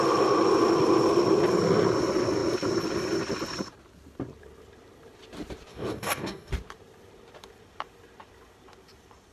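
De'Longhi espresso machine's steam wand frothing milk in a plastic tumbler: a steady hiss with a thin high whistle that cuts off sharply about three and a half seconds in as the steam is shut off. A few light knocks and clicks of handling follow.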